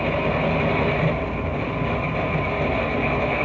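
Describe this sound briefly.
Cordless drill turning slowly with a carbide glass bit, grinding into a glass whiskey bottle kept wet with water.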